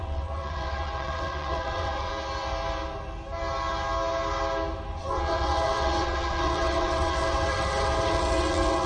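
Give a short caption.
Diesel locomotive's multi-chime air horn sounding a sequence of blasts, long, long, short.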